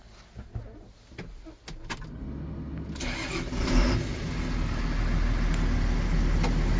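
The MAN six-cylinder diesel engine of a 2007 Fendt 920 Vario TMS tractor is started, heard from inside the cab. A few clicks come first, then the engine is cranked and catches about three seconds in. It flares briefly and settles to a steady idle at about 800 rpm.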